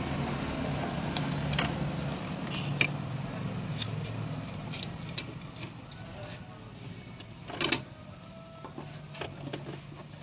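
A fuel pump module being handled and seated back into the fuel tank opening gives scattered light clicks and knocks of plastic and metal, with one sharper click about seven and a half seconds in. A steady low hum runs underneath and fades about halfway through.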